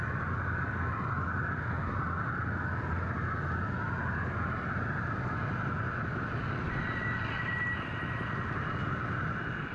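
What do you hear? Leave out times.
Model subway train's motor and wheels running steadily along the track, heard close up from a camera riding on the train, with a whine that wavers in pitch.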